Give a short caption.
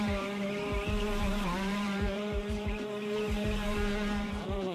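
Shifter kart's two-stroke engine held at high revs while the kart slides in donuts, its tyres skidding on the concrete.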